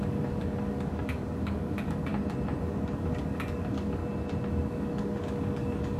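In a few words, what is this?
industrial robot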